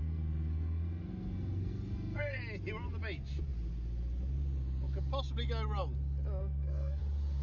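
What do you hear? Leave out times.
Inside the cabin of a VW Passat driving on beach sand.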